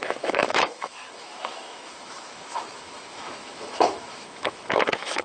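Handling noise on a worktable: a cluster of quick clicks and knocks about half a second in, a few lighter single taps, then a second cluster of clicks and knocks around five seconds in.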